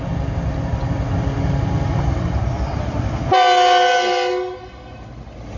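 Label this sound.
train horn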